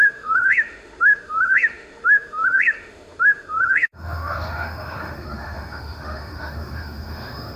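An eastern whip-poor-will singing, its whistled phrase repeated about once a second, four times. It cuts off suddenly about three and a half seconds in, and a flock of geese in flight takes over, honking continuously.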